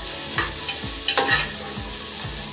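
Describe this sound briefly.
Chopped vegetables sizzling as they fry in hot oil in an aluminium pressure cooker.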